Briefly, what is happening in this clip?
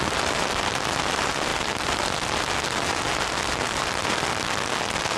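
Heavy rain falling on a tent's fabric, heard from inside the tent: a steady patter with many scattered sharper drop hits.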